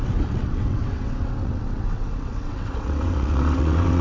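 Motorcycle engine running at a steady cruise, heard from the rider's seat together with road and wind noise; its tone rises a little near the end.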